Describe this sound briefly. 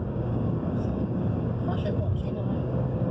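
Steady road and engine noise inside a moving car's cabin at highway speed, a low rumble of tyres and engine.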